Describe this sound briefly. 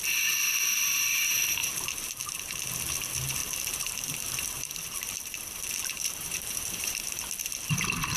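A scuba diver breathing through a regulator underwater.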